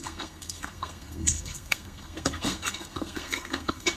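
Wooden chopsticks tapping and scraping against a ceramic bowl while picking up rice and braised pork, heard as a run of small, irregular clicks.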